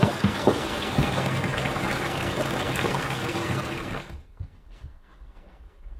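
Bathtub faucet running water into a plastic bucket, filling it with a steady rush; the water stops about four seconds in.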